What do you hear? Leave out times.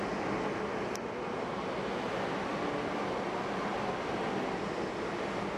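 A JR DE10 diesel-hydraulic locomotive hauling a train of container flatcars as it departs: steady diesel engine drone mixed with the rumble of the wagons rolling on the rails.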